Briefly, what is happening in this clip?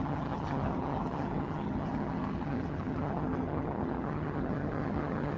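Wind rushing over the microphone of a camera on a moving bicycle, with road noise.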